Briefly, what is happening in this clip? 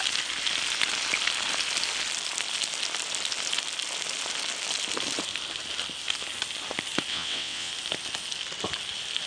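Breakfast of sausages, bacon and mushrooms frying in two pans over campfire embers: a steady sizzle with scattered pops and spits of fat.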